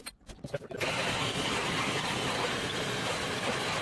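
Handheld MAP-gas torch burning with a steady hiss, the flame used to solder the copper supply pipes to the shower valve. It starts about a second in and cuts off abruptly just before the end, after a few light knocks of handling.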